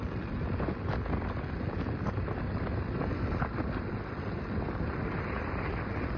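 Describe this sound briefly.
Wind buffeting the microphone over the steady running and road noise of an RKS Newlight 125 Pro motorbike cruising at road speed.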